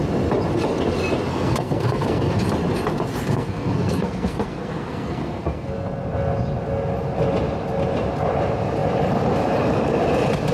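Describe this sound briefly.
Toden Arakawa Line streetcars running past at close range, their wheels clacking over the rail joints.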